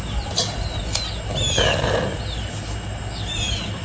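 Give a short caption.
Birds chirping: a few short, falling high chirps over a steady low hum.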